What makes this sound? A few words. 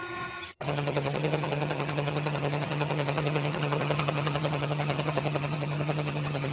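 electric train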